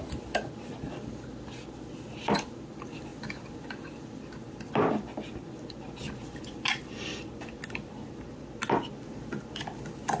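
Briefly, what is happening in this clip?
Irregular sharp clicks and light taps of a pistol slide and its bolt-on compensator being handled while the compensator's small screws are worked.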